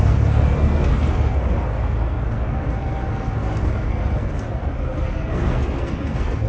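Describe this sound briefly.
Scania OmniDekka double-decker bus heard from the upper deck while under way: a steady low engine drone with road noise and interior rattles.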